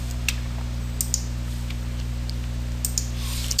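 A few faint, scattered clicks at a computer over a steady low hum.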